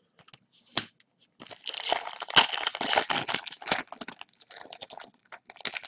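A 2014-15 Upper Deck Series 2 hockey card pack wrapper being torn open and crinkled by hand. A sharp click comes about half a second in, then a couple of seconds of dense crackling tearing, which thins into scattered crinkles as the cards are pulled out.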